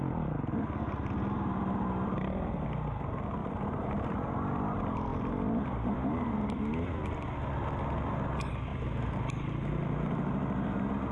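KTM EXC 250 enduro motorcycle engine running hard while ridden, its revs rising and falling again and again as the throttle is worked.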